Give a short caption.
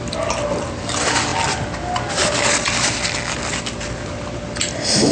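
Wet chewing and smacking mouth sounds of people eating.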